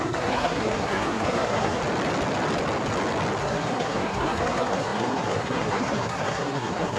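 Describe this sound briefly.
Loud, steady rush of wind and road noise while riding a motorcycle at speed, the wind buffeting the phone's microphone.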